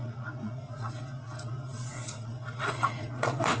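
Cardstock being slid and squared by hand on a cutting mat: a quiet stretch, then a few soft paper rustles and clicks and one sharp tap near the end, over a steady low hum.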